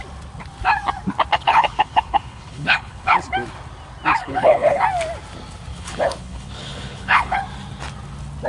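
Chickens clucking: a string of short, quick calls, then clusters of calls about every second.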